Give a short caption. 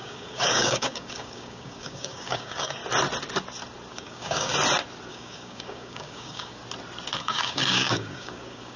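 Paper pattern, pasted on with spray adhesive, being peeled off plywood.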